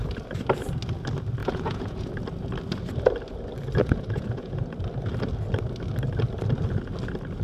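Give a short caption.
A bicycle rolling along the rough dirt towpath inside a long tunnel: a steady low rumble with scattered clicks and knocks, a few sharper knocks standing out.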